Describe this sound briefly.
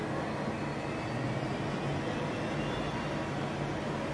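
Mazak Integrex 30Y CNC multitasking lathe running, a steady machine hum as its main spindle speeds up from about 1,400 to about 2,100 rpm.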